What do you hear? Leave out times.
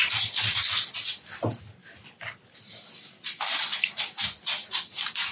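A pet dog making small noises in the room.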